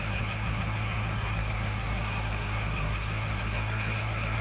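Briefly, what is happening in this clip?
Kubota MU4501 tractor's four-cylinder diesel engine running steadily under load while pulling a mounted plough through sandy soil.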